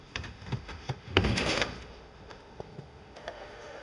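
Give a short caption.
Skateboard urethane wheels rolling on rough concrete, broken by sharp wooden clacks of tail pops and board landings.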